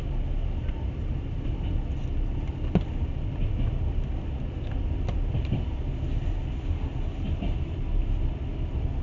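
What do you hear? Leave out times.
Steady low rumble of a moving passenger train heard from inside the carriage, with a few faint clicks.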